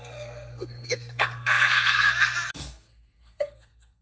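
Loud laughter over a steady low hum, hardest about halfway through, then cut off sharply nearly three seconds in, followed by a brief short laugh.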